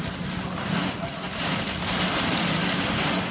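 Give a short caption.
Storm of wind and heavy rain.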